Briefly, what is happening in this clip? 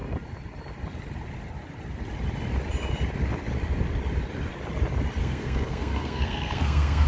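Moving car heard from inside the cabin.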